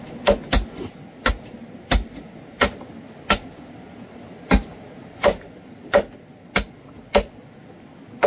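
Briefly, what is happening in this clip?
Chopping.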